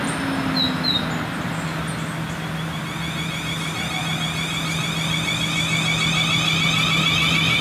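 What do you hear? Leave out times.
Class 450 Desiro electric multiple unit running into the station and slowing: wheel and running noise grows louder as it nears, with an electric whine that falls in pitch.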